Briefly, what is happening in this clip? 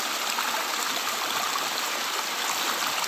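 Shallow mountain stream rushing and splashing over and between rocks, a steady, even flow.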